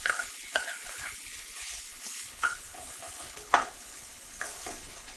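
Chopped onions frying in oil in a non-stick kadhai: a faint, steady sizzle, with a spatula stirring and knocking against the pan every so often, loudest about three and a half seconds in.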